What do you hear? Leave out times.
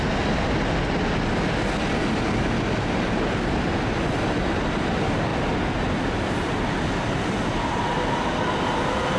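Boeing 737-800's twin CFM56 turbofan engines running up to takeoff thrust as the airliner starts its takeoff roll.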